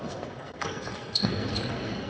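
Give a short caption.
Table tennis doubles rally: a string of sharp clicks as the ball is struck by the rackets and bounces on the table.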